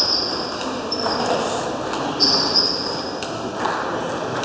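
Table tennis hall ambience: a steady din of the large hall with a few faint ping-pong ball clicks from other tables and several short high-pitched squeaks, like sports shoes on the wooden floor.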